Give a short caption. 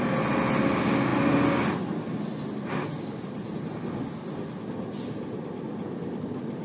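Nissan Diesel FE6 six-cylinder diesel of a 1990 RM city bus, heard from inside the cabin, pulling hard and revving high in each gear.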